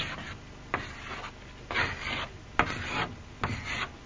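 Chalk drawing lines on a blackboard: faint scraping strokes, about half a dozen, each short.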